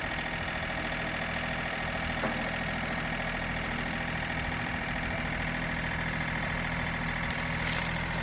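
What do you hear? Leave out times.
John Deere 3038E compact tractor's three-cylinder diesel engine running steadily, with a steady high whine over it, while the 305 front loader is raised and lowered.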